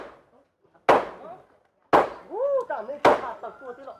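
Hammer blows on the wooden frame of a house being taken apart, a sharp knock about once a second, four in all, with voices talking between them.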